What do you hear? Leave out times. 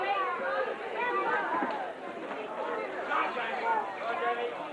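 Crowd chatter in a hall.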